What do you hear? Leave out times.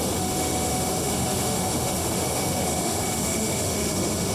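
Cabin noise of an Embraer ERJ-145 on landing approach: a steady rush of airflow with the whine of its rear-mounted Rolls-Royce AE 3007 turbofans, the whine sliding slightly lower as thrust comes back.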